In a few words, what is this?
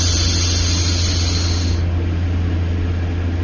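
shushing voice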